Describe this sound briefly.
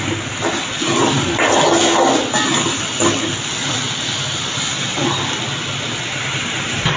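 Steel spoon stirring and scraping a thick dried-fish, onion and tomato masala in an aluminium pot, with a light sizzle and a few sharp clinks of the spoon against the pot.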